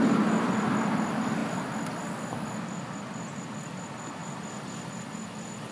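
A cricket chirping in a steady, high-pitched pulse of about four chirps a second. A soft rushing noise is loudest at the start and fades away over the first three seconds.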